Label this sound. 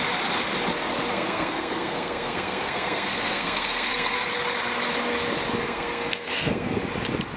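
train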